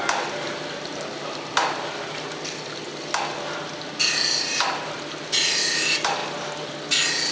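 Surface grinder wheel running wet over a cast-iron straight-edge casting while sparking out, barely cutting. Coolant hisses and splashes throughout. A higher grinding whine rises for spells of about a second, louder in the second half, as the table carries the work back and forth under the wheel, with sharp ticks every second or two.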